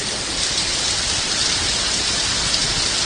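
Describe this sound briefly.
Heavy storm rain pouring down, a steady hiss dotted with the ticks of drops striking surfaces, growing gradually louder.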